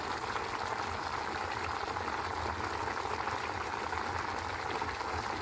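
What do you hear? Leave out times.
Tuna and vegetables cooking in a metal pan on the stove, the sauce simmering with a steady bubbling hiss.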